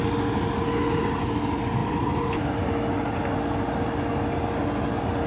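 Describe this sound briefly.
Massey Ferguson 385 tractor's diesel engine running steadily under load while driving a rear-mounted rotavator through the soil.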